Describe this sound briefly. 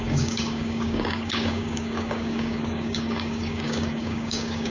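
People biting and chewing crisp slices of green mango, with a few short sharp crunches and clicks scattered through. A steady low hum runs underneath.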